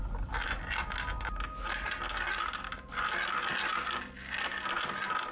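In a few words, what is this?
noise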